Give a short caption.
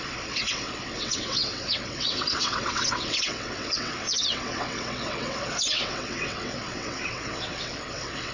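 House sparrows chirping.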